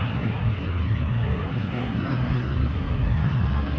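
Street traffic: cars driving past and slowing at a crosswalk, a steady rumble of engines and tyres with a faint engine hum through the middle.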